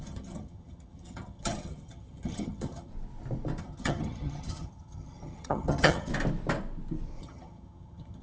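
Hands working inside a steel ammo can, fitting snare-drum snare wires against its inside wall: scattered light knocks, clicks and rustles against the metal, loudest about five and a half seconds in.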